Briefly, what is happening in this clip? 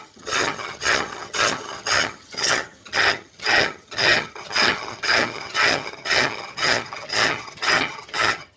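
Hook tool cutting into green wood on a pole lathe.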